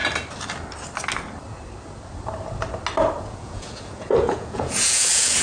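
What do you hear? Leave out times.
Kitchen handling sounds: dishes and utensils clinking and clattering in a series of separate knocks and scrapes.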